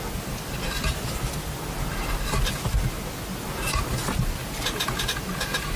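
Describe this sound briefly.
Skiving knife shaving the edge of a leather piece on a glass plate: irregular scrapes and sharp clicks.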